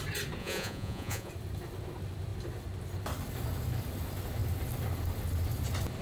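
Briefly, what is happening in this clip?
Pieces of pork belly being loaded by hand into a large stainless steel stockpot.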